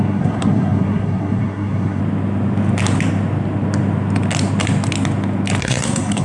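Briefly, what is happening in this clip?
Crinkly plastic wrapper of a packaged chocolate cupcake being torn open and crumpled by hand.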